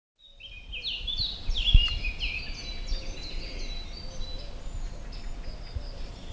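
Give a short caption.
Birds chirping and twittering in a busy, overlapping chorus.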